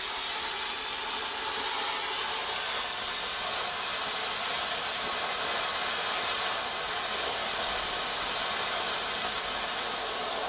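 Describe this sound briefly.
Weco silver volcano fountain firework. A few clicks and a faint fizz come first.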